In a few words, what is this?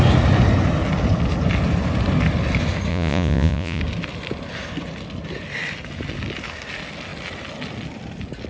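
wind noise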